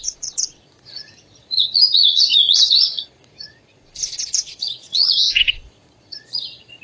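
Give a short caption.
Painted bunting singing.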